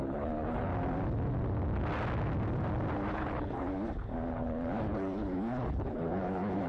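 Off-road dirt bike engine running loud, its pitch rising and falling as the throttle is worked along a rough trail. About four seconds in the pitch drops briefly, then climbs again.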